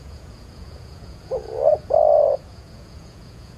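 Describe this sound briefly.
Spotted doves cooing: a few short phrases.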